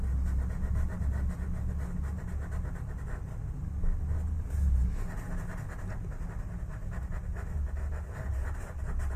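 A Faber-Castell Pitt pastel pencil scratching and rubbing faintly on pastel paper, over a steady low hum.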